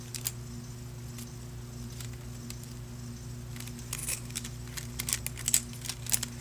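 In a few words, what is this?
handling noise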